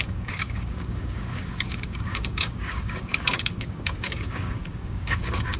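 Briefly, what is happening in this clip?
Light, irregular metallic clicks and scrapes of a steel pick working at the centre of a front wheel hub, prying loose small hub parts, over a low steady background rumble.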